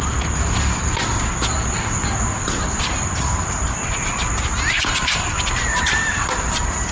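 Tennis rally: sharp pops of rackets striking the ball and the ball bouncing on the hard court. The loudest hit comes about a second in, and a few more follow around five to six and a half seconds in, over a steady low rumble.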